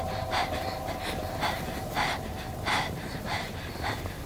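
A girl's quick, rhythmic breathing, about one breath every half second, over a steady low rumble.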